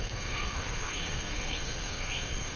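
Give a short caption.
Riverbank ambience.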